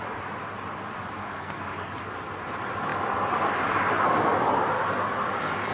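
Boeing 747-400F on final approach, its four turbofan engines making a steady rushing drone that grows louder from about halfway through as the jet draws nearer.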